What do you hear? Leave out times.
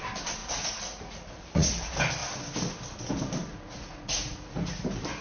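Jack Russell Terrier whining and yipping in excitement while playing, with scuffling and a few sharp thumps.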